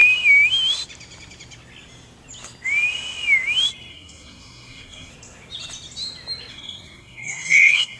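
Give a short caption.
Songbirds singing and calling.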